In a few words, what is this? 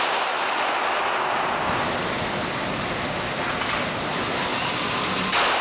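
pistol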